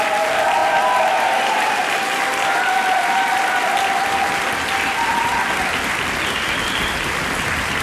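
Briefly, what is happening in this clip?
Audience applauding steadily at a curtain call.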